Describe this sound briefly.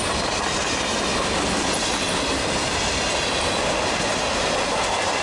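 Freight cars of a long mixed freight train rolling past at close range: steady noise of steel wheels on the rails, with no break or change.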